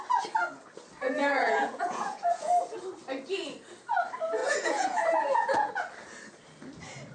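Several young people's voices talking over one another, with chuckling and laughter; it grows quieter for the last two seconds or so.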